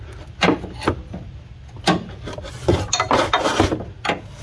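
Metal wrench clicking and scraping on the power steering line's threaded fitting at the pump, in irregular clinks as it is hooked on, turned a short way and re-set again and again to loosen the fitting. The clinks come closer together about three seconds in.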